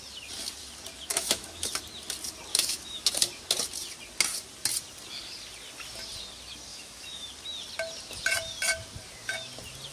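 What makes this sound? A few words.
ladle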